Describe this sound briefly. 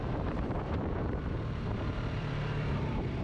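Off-road vehicle engine running under way, a steady drone with a higher whine that rises and falls in pitch as it drives.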